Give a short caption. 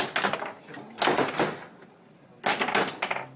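Foosball table in fast play: irregular sharp clacks and knocks as the plastic figures strike the ball and the ball bangs about the table, coming in quick runs of several hits.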